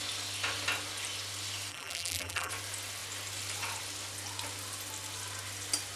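Maida-battered egg pieces sizzling steadily as they deep-fry in hot oil, with a slotted metal spoon clicking against the pan a few times as the pieces are turned and lifted out.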